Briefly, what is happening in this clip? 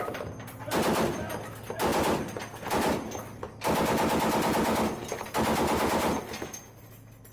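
Automatic gunfire fired from a ship's deck.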